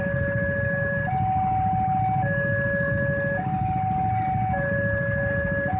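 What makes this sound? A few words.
level crossing bell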